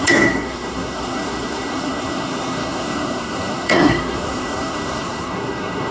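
Two sharp metal-on-metal knocks about three and a half seconds apart, each with a brief ringing tone: a steel bar tapping a workpiece held in a lathe's three-jaw chuck to bring it true against a dial indicator. A steady background hiss runs underneath.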